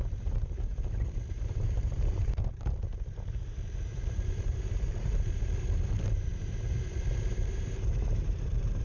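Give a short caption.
Radio-controlled car driving over pavement, heard from on board: heavy rumble of tyres and chassis on concrete and asphalt, with a high motor whine that rises and falls with the throttle.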